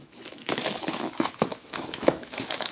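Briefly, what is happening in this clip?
Crinkling and rustling of packaging and paper as a small white scrapbook album is handled and opened by hand, with small clicks.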